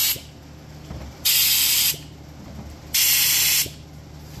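Handheld Sioux cylinder-head vacuum tester hissing in three short bursts, about every second and a half, as it is pressed onto one port after another to pull vacuum. Each burst checks that the valve on that port seals.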